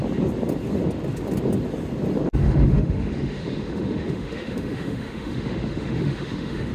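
Steady low road and engine rumble heard inside a van cruising on a motorway. It breaks off for an instant about two seconds in, then comes back briefly louder.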